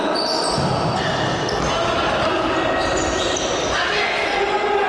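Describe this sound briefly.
Futsal play on a wooden hall floor: players' shouts and calls echoing in a large sports hall, with the ball thudding as it is kicked and bounces.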